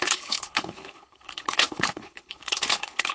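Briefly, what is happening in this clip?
Clear plastic blister packaging crinkling and crackling in the hands as small toy figures are worked out of it, a run of irregular sharp crackles.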